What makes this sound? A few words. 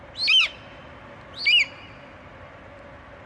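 budgerigar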